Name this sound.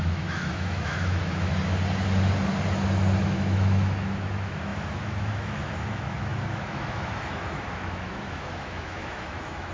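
engine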